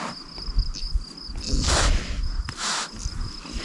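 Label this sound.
calf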